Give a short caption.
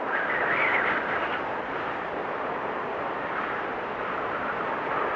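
Strong wind blowing in a snowstorm: a steady rush that swells in several gusts.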